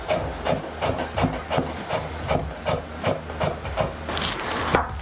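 Kitchen knife cutting beetroot into julienne strips on a cutting board, a quick, even run of cuts at about three a second.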